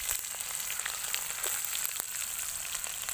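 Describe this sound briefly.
Sliced onions frying in hot oil in an aluminium wok.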